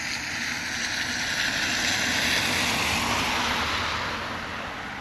Soundscapes > Urban
auto7 copy
car, traffic, vehicle